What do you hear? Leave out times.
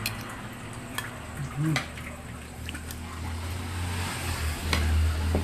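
Spoons clicking and scraping on plates during a meal: a few light, scattered clinks.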